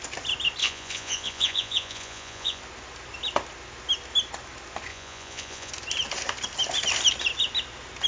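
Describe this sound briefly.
Week-old chicks peeping.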